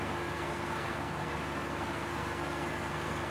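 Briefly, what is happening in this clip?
Fire engine's motor running its pump at a steady speed, a constant drone with a few held tones over a dense hiss from the water jets and the fire.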